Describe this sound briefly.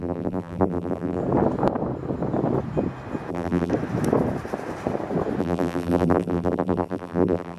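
Wind buffeting the camera's microphone.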